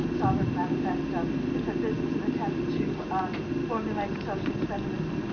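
Indistinct speech that cannot be made out, over a steady low hum from the recording.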